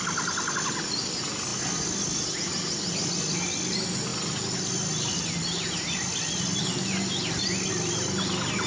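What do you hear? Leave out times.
Outdoor nature ambience: insects chirring steadily at a high pitch.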